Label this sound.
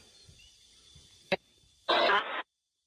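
voice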